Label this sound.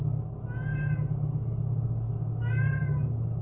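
cat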